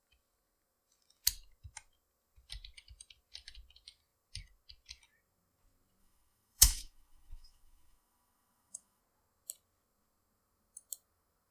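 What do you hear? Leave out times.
Typing on a computer keyboard and clicking a mouse, in irregular bursts of keystrokes.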